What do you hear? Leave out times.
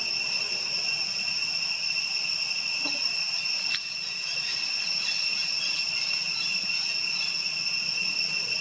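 Steady, high-pitched insect chorus, an unbroken drone of forest insects.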